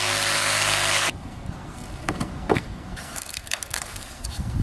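Kobalt reciprocating saw cutting through a rotted, water-soaked wooden wall stud, its motor cutting off abruptly about a second in. Then a few scattered knocks and cracks of wood as the cut stud is worked free.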